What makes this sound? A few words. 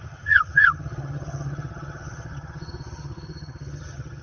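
motorcycle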